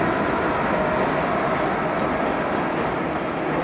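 Vintage R33 subway cars rolling away on elevated tracks: a steady rumble of steel wheels on rail, slowly fading as the train recedes.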